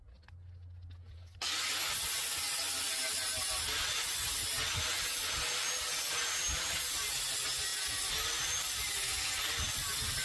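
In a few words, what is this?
angle grinder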